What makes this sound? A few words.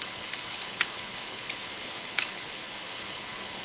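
computer mouse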